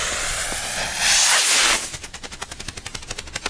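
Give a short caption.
Two ABA Blitz & Donner strobe salute rockets going off one after the other.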